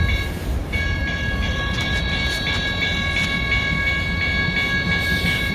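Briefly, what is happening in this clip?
Hudson-Bergen Light Rail train approaching the platform, with a steady high-pitched squeal with several overtones over a low rumble.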